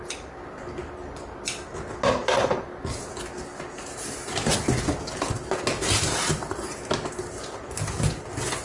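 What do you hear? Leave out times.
Scissors cutting through the tape and cardboard of a shipping box.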